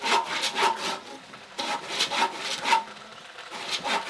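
Handsaw cutting through a wooden plank in quick back-and-forth strokes, about three or four a second, in short runs broken by two brief pauses.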